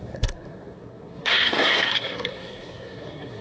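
A thrown stick hits thin pond ice with a sharp knock, then about a second later breaks through with a louder, short crunching burst: the ice is too thin to bear a person.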